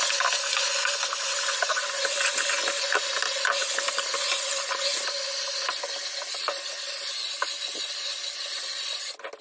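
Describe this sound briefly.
Cordless Dyson stick vacuum running steadily, a high hiss over a steady hum, with scattered small clicks as it is worked over the desk.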